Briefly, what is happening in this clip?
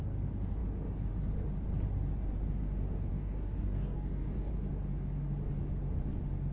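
Inside a MAZ-103T trolleybus under way: steady road and body rumble.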